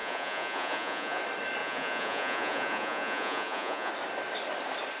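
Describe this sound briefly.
Freight cars of a long mixed freight train (autoracks, flatcars and intermodal well cars) rolling past, their wheels running loudly and steadily on the rails.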